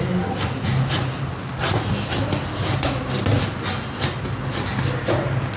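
Hands pressing and patting the edges of a stuffed flatbread on a stone countertop: faint soft handling sounds with a few light knocks, the sharpest about three seconds in.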